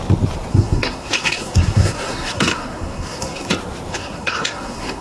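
Short steel tire irons clinking and scraping against a spoked motorcycle rim while the tire bead is levered over it: a series of sharp metallic clicks, two of them ringing briefly, with a few dull knocks.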